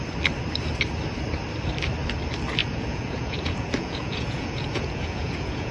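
A person chewing a bite of chicken sandwich: faint, irregular soft clicks from the mouth over a low steady hiss.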